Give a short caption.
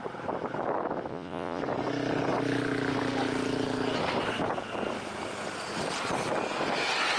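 Road traffic going by, with vehicles swelling past.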